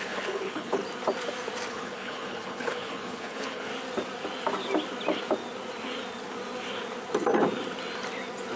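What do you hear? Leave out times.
Honey bees buzzing steadily around an opened hive, a colony stirred up during a nuc-to-hive transfer. A few short knocks break in.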